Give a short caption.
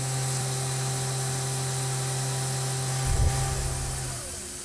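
Tormach CNC mill's spindle turning a 1.5-inch three-flute Stellram face mill at 8,000 RPM on a light 5-thou finishing pass, under a hissing coolant mist: a steady hum with a higher tone over the hiss.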